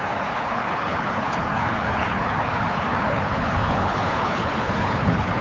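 Steady rushing noise of wind over the microphone while cycling, mixed with waves washing over the rocks below a seawall.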